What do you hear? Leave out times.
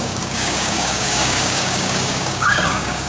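Outrigger boat's engine running steadily, with wind and sea noise over it.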